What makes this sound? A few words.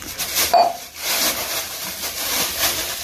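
plastic bag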